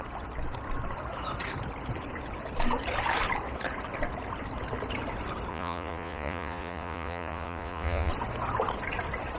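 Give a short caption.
Small river flowing steadily with a trickling sound, broken by about a dozen brief, louder rustles and knocks scattered through it.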